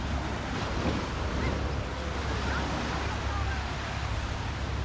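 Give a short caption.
Small surf breaking and washing up on a sandy beach as a steady rushing wash, with wind buffeting the microphone as a constant low rumble underneath.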